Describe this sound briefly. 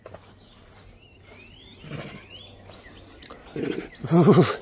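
A tiger chuffing (prusten), its friendly puffing greeting.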